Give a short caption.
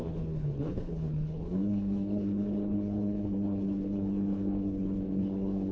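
Stroked 1.9-litre Honda B18C four-cylinder with race cams and a custom header, heard inside the stripped cabin of a Civic EG6 driven hard on track.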